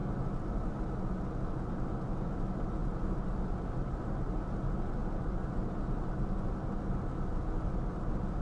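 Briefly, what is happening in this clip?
Fire engine idling: a steady, unchanging low engine drone with an even hum.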